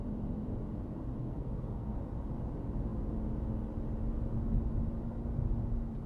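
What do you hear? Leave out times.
Mercedes-Benz W212 E-Class driving, heard from inside the cabin: a steady road and tyre rumble with a low engine drone.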